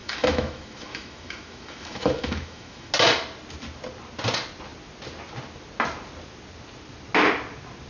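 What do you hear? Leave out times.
About ten irregular clinks and knocks of kitchen utensils against a glass mixing bowl, a waffle iron and a metal tray while waffle batter is spooned on and cooked waffles are lifted off.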